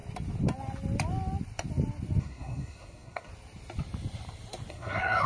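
A metal ladle clicking against a pan a few times while it stirs a sauce over a wood fire, with short high voice sounds in between. About four and a half seconds in comes one loud high call that rises and falls.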